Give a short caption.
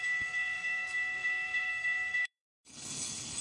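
Level crossing warning bells ringing in a fast, steady rhythm as a C-Train light rail train approaches and rumbles over the crossing. After a cut, a city bus's engine is running amid traffic.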